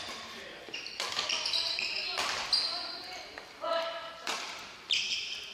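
Badminton rackets striking shuttlecocks: three sharp cracks about a second or more apart, the loudest near the end, echoing in a large hall. Short high squeaks of court shoes on the wooden floor come between the hits.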